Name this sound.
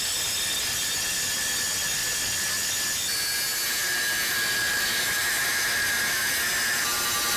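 angle grinder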